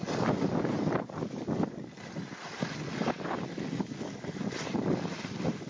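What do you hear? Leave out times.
Wind rushing over a handheld camera's microphone during a fast downhill ski run, swelling and easing in gusts, with scattered knocks from the camera being jostled.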